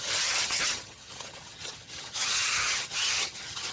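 A cloth wiping dried mud off a tent's fabric skirt, rubbing in several short strokes with brief pauses between them.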